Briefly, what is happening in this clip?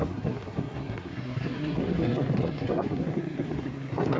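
Road vehicle engines running steadily on the move along an unpaved road, a low droning hum under a noisy rush.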